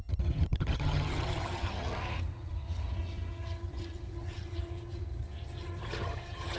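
Electric SAB Kraken 580 RC helicopter, run on 12S batteries with 603 mm rotor blades, flying aerobatics overhead: loud rotor-blade and motor noise. It eases about two seconds in to a steadier hum holding one pitch, then grows louder again near the end.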